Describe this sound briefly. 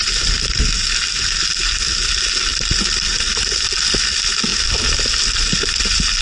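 Underwater sound picked up by an action camera in its housing during a freedive: a steady hiss with scattered clicks and low water rumble.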